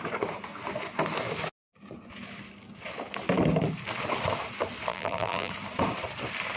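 Plastic and cardboard packaging being handled and opened by hand: rustling with many small clicks and taps, broken by a brief cut to silence about one and a half seconds in.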